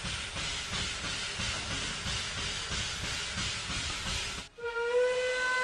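Narrow-gauge steam locomotive hissing steadily, then about four and a half seconds in its steam whistle blows one long, steady note.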